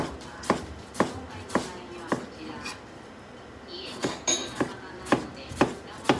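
Kitchen knife slicing tomatoes on a cutting board, the blade knocking against the board about twice a second, with a pause of about a second and a half midway.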